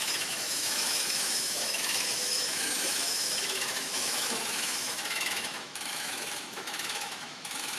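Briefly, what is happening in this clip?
A come-along chain hoist ratcheting as it lifts a heavy steel stair.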